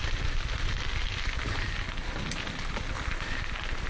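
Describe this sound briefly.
Mountain bike tyres rolling fast over a loose gravel trail: a continuous crackling crunch with scattered ticks of flicked stones and two sharper clicks, over a low wind rumble on the microphone.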